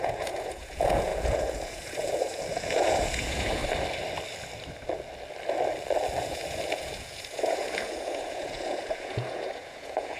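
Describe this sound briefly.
Muffled underwater water noise picked up by a submerged camera: irregular sloshing and gurgling surges, with a few sharp knocks.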